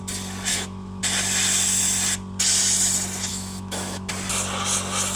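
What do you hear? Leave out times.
High-pressure spray gun on a coiled hose hissing in many short on-off bursts as the jet is played over a brush cutter's engine and shaft, with a steady low hum underneath.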